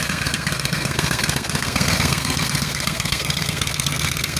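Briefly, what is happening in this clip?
Harley-Davidson CVO Softail Deluxe's Twin Cam 110 V-twin firing up at once and settling into a steady idle.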